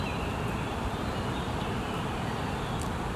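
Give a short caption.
Steady outdoor background noise, a faint even hiss, with a few short, faint bird chirps.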